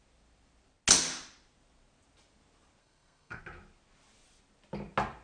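A single shot from a Weihrauch HW97 spring-piston air rifle fitted with its silencer (moderator): one sharp report that dies away over about half a second. About two and a half seconds later come lighter knocks and then two sharp clicks as the rifle is handled and set down.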